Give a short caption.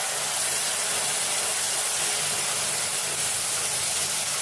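Spice masala frying and sizzling in oil with a splash of water in a pressure cooker pot, stirred and scraped with a wooden spoon.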